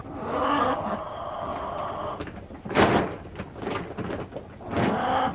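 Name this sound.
goat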